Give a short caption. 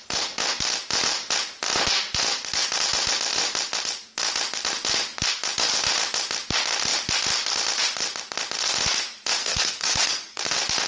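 Cracker Barrel firework going off.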